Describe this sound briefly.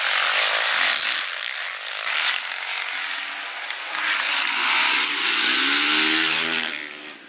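Supermoto motorcycle engines racing, revving hard and rising and falling in pitch as the bikes accelerate and pass.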